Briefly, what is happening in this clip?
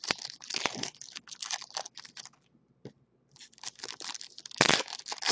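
Foil wrappers of 2019 Bowman Chrome baseball card packs being torn open one after another.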